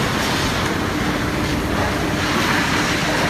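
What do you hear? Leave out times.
TDB-1000L blow moulding machine for 1000-litre IBC tanks running.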